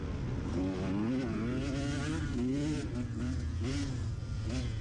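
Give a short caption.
Dirt bike engine heard from the bike itself during a harescramble race, its pitch repeatedly rising and falling as the rider works the throttle. Knocks and rattles from the rough trail run through it, with wind noise on the microphone.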